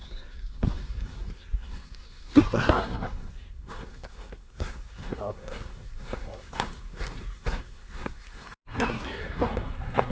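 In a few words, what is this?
footsteps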